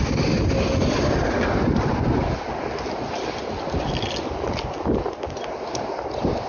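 Wind buffeting the microphone as an uneven low rumble, louder for the first two and a half seconds and then lighter.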